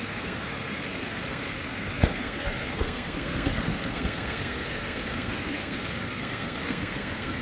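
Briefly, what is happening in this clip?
Steady rushing of a mountain stream.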